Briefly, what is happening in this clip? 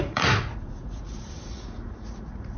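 Janome 8002D overlocker stopping, its running noise dying away at once.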